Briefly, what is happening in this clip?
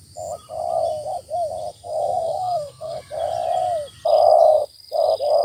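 Spotted doves cooing: a long run of low, mellow coo notes in quick succession, broken by short pauses.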